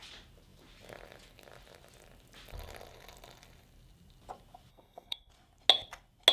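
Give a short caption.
Metal bombilla straw and a glazed mate gourd being handled: a series of sharp clinks as the straw knocks against the gourd's rim, with short soft rustles and crunches of dry yerba mate leaves in between.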